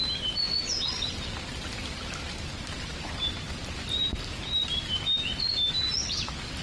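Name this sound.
bird song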